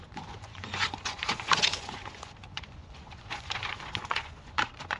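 Cut medake bamboo being worked by hand: leafy branches rustle and crackle, with irregular sharp snaps and clicks as branches are cut from the culms.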